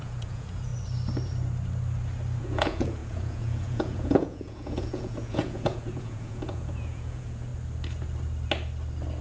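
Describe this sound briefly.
Sharp metallic clicks and taps of hand work on a roller chain's master link as its spring clip is being fitted, a few of them louder knocks.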